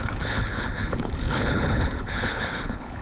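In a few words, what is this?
breathing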